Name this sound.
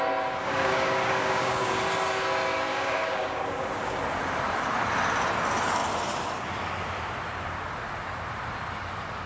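train horn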